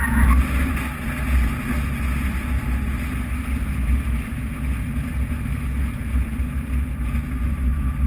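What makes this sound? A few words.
car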